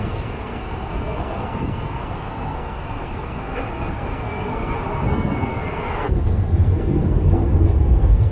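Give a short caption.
Steady rumbling vehicle noise.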